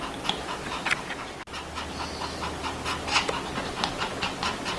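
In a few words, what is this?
dog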